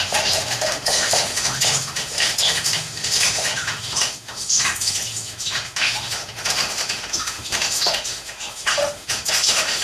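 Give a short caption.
Water running and splashing steadily, with scattered clicks and light knocks of metal parts handled while the heating-element flange of an electric storage water heater is fitted back in place. A low steady hum sits underneath.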